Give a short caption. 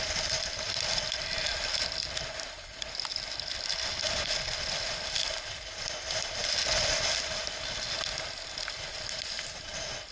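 Steady hiss of strong wind and rushing water on a sailing kayak, picked up by a GoPro, with scattered sharp clicks and taps as spray and chop strike the hull and camera.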